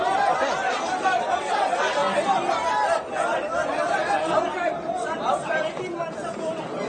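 Overlapping chatter from a crowd of people, many voices talking at once with no single speaker.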